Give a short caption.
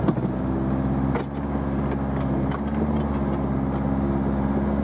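Mini excavator's diesel engine running steadily as the bucket digs.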